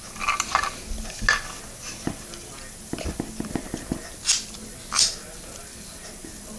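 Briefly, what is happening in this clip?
Handling of a paracord bracelet in a metal jig.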